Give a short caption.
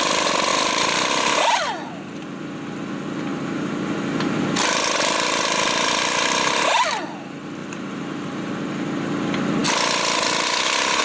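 Pneumatic impact wrench on a truck wheel's lug nuts.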